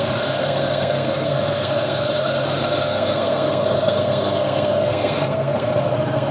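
Gryphon diamond bandsaw running with a steady whine, its diamond blade grinding through the stony skeleton of a Lobophyllia coral. The gritty hiss of the cut stops about five and a half seconds in as the blade comes through, leaving the motor running.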